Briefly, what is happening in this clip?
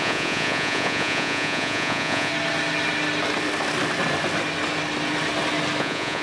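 EPS hot-melting recycling machine running, its twin-shaft crusher shredding expanded polystyrene foam: a steady motor hum under continual crackling and snapping of the foam being broken up.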